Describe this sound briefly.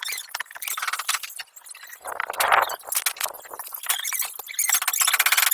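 Fast-forwarded sound of a screwdriver backing screws out of a plastic washing-machine cabinet: a rapid jumble of clicks and high-pitched tones, raised in pitch by the speed-up.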